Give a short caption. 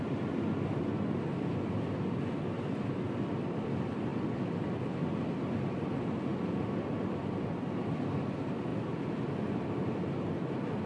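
Steady road and engine noise inside the cabin of a car driving at highway speed.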